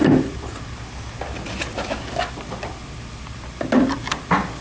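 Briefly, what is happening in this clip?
Handling noise from a handheld particle counter and its plastic cradle base on a wooden table.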